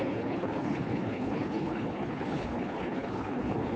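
Steady background noise of the hall during a pause in speech, an even rushing hiss with a faint, evenly repeating ticking in it.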